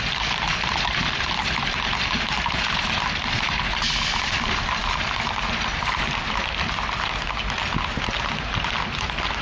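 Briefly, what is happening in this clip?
Horses drawing a funeral caisson clip-clopping on a paved road, with marching footsteps.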